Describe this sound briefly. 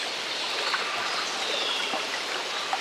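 Lakeside nature ambience.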